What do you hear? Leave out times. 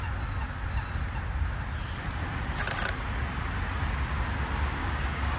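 Camera shutter firing.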